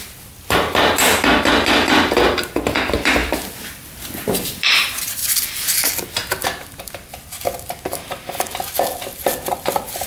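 Knocking and clinking on a Yamaha XT500's valve cover as a stuck cover is worked loose. A quick run of taps starts about half a second in, with another burst about halfway through, and scattered metallic clinks and rattles follow.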